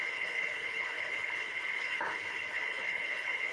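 Cooked rice being scraped with a wooden spoon from a metal colander into a steel pot, with one short knock a little over one and a half seconds in, over a steady hiss.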